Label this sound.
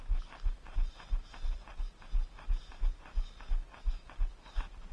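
footsteps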